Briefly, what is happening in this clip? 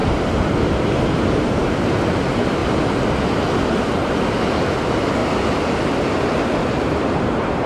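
Surf on a sandy beach: a steady rush of waves washing in at the shoreline.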